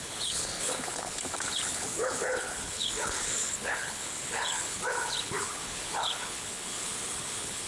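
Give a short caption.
A dog barking faintly.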